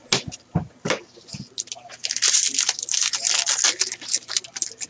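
A foil trading-card pack torn open and crinkled by hand, with dense crackling from about two seconds in. Before that come a few sharp clicks.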